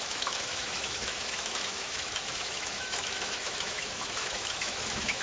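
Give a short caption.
Steady downpour of rain falling on the driveway and car, with a few light clicks.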